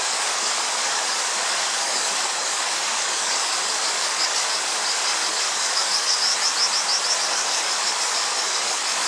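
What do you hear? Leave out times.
Fast-flowing river water rushing steadily.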